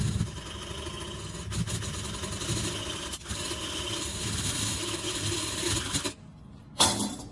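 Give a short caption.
Mini hacksaw blade sawing back and forth across a hardened steel padlock shackle, metal rasping on metal. The strokes start spaced apart.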